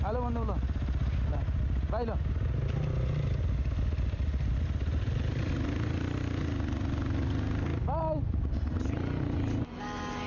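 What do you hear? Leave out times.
A Crossfire dirt bike's engine running low and steady at near-idle.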